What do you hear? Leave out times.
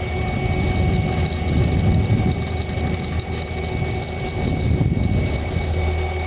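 Align T-Rex 500 RC helicopter in flight, heard from a camera on its frame: the electric motor and drive gears whine steadily under the rotor noise.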